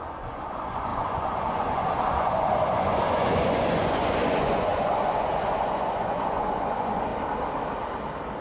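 A Class 37 diesel-electric locomotive running light, with no train behind it, passes by, its English Electric V12 diesel engine working. It grows louder, is loudest about halfway through, then fades as it draws away.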